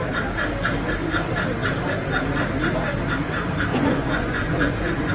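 Model steam locomotive's sound unit chuffing steadily, about four beats a second, as it runs, over a murmur of voices in the hall.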